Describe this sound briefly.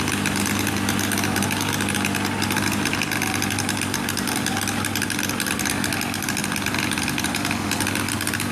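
Diesel engine of a standing passenger train idling steadily with a constant low hum.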